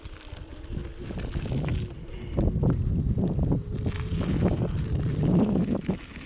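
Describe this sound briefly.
Bicycle being ridden along a path: the tyres roll with an uneven low rumble, and wind buffets the microphone.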